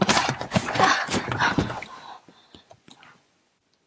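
Loud rustling and scuffing with scattered knocks, fading out about three and a half seconds in and then cutting to silence.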